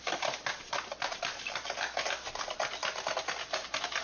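Table salt shaken from its container over raw fish fillets in a stainless steel sink: a quick, uneven run of crisp little rattling ticks, several a second, after one sharp click at the start.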